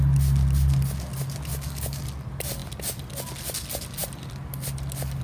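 Hand trigger spray bottle squeezed again and again, a quick run of short spray squirts several a second. A loud low hum at the start fades away about half a second in.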